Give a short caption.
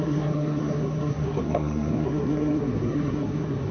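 Steady low-pitched machine hum of running shop machinery, with a faint click or two.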